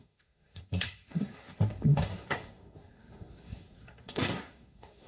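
A few sharp knocks and clunks of handling, with quieter rustling between them; the loudest knock comes about four and a half seconds in.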